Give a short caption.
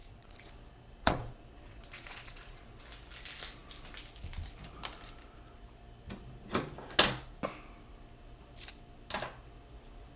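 Handling noise at a wooden table.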